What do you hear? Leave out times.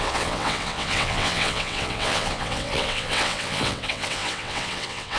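Parchment paper crinkling and rustling in irregular crackles as it is pressed and folded down over the rim of a stainless-steel pan.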